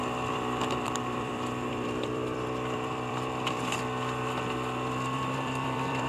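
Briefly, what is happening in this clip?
A small fishing boat's engine running steadily under way.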